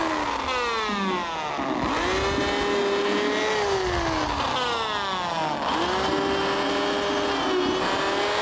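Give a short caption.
Corded electric drill with a 1/8-inch countersink bit boring pilot holes through seasoned eastern red cedar, one hole after another.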